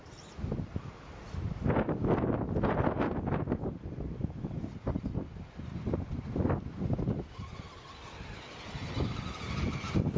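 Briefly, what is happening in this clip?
Wind buffeting the microphone in irregular gusts.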